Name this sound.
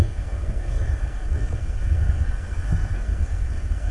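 rumble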